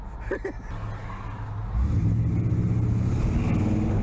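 An old car's engine heard from inside the cabin, going to full throttle from a standstill about two seconds in and revving higher as the car pulls away hard. The tires squeal a little on the launch.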